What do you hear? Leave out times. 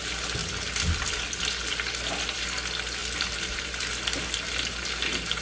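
Chicken and green pepper sizzling in a nonstick frying pan over high heat, with a wooden spatula stirring and scraping through them.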